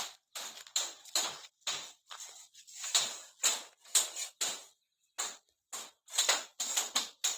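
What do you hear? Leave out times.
Footsteps of someone walking over dry ground strewn with bamboo scraps and leaves.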